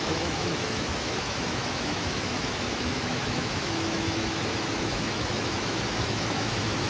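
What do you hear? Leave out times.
Waterfall: water falling and cascading over rock, a steady, even rushing noise with no breaks.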